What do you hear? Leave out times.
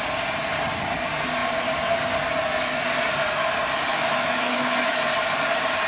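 Railway sounds of steam-hauled rolling stock.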